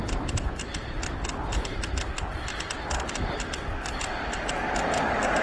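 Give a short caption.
Wind rumble on the microphone and tyre noise from a road bicycle riding on asphalt, with a steady light ticking.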